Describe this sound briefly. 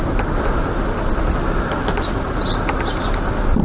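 Light, scattered clicks and clinks of a small steel chain and pliers being handled as a wire link is squeezed closed.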